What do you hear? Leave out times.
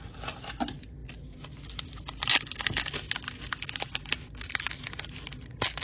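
A trading-card pack's wrapper crinkling and being torn open by hand.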